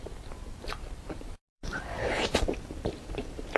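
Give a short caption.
Close-miked eating sounds of someone chewing mouthfuls of cream cake: wet chewing and smacking with frequent sharp clicks.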